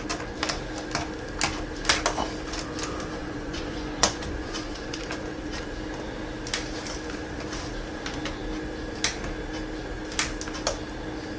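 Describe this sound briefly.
Irregular plastic clicks and snaps of a laptop keyboard and its keys being pressed down into the top case to seat it, over a steady low hum.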